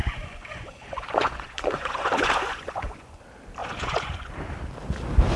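A hooked largemouth bass splashing and thrashing at the water's surface as it is reeled up beside the boat, in several short bursts of splashing.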